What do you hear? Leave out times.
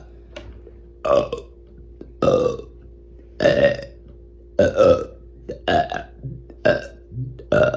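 A woman burping on command.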